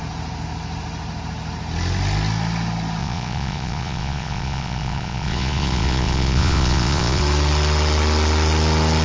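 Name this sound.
tractor engine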